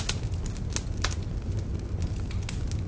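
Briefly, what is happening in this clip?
Wood fire crackling: irregular sharp pops and snaps from the burning logs over a steady low rumble.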